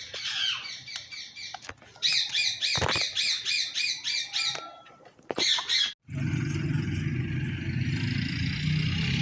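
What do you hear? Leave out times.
Rose-ringed parakeets calling: a few short sharp squawks.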